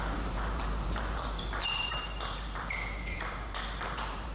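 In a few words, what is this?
table tennis ball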